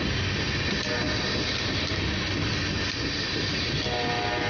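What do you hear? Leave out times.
Freight train tank cars rolling past: a steady rumble of steel wheels on rail with scattered sharp clicks.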